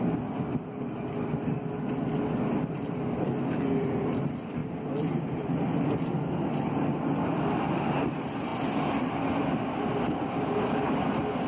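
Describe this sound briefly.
Cabin running noise of an Alsthom NS 74 rubber-tyred metro train moving at speed: a steady rumble with a faint hum.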